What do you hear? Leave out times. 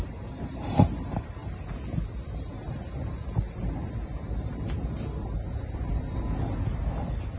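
Steady, high-pitched buzzing of a summer insect chorus that runs on without a break. Now and then come soft rustles and clicks of dry leaf litter.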